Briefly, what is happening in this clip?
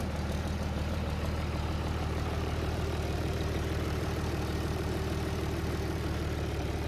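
Cummins 330 marine diesel running after a cold start.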